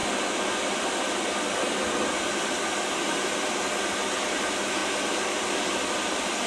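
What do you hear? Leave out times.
An old hairdryer, taped to a copper pipe as the blower of a coal forge, blowing air into the fire with a steady rushing hiss.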